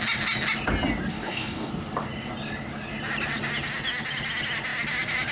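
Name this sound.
babbler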